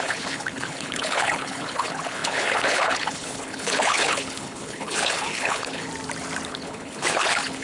Close miking of waves gently crashing onto the shore, near where rio Tracão meets rio Tejo (between Oriente and Sacavém, Lisboa). Recorded with a zoom H5 internal mics (XY stereo 90º).
24 May, ~18:00